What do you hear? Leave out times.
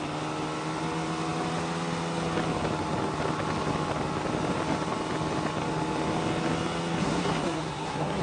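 Snowmobile engine running under way, its pitch rising and falling as the throttle changes, over a steady rushing hiss.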